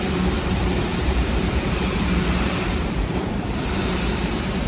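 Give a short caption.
Freight train rolling past: a steady rumble and rattle of wheels and cars.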